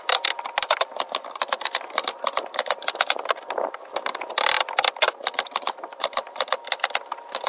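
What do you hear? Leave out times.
Runs of rapid sharp clicks and clatter from hand work on the shed's wooden wall boards, in several bursts with pauses between, over a faint steady hum.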